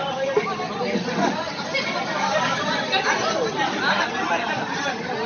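Several voices chattering over one another, no words clear.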